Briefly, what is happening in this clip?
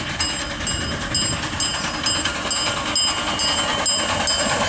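A 5/12-scale live steam locomotive.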